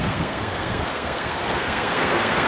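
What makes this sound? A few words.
ocean waves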